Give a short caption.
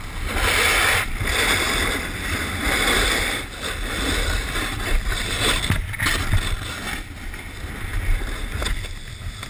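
Snowboard sliding and carving on packed snow.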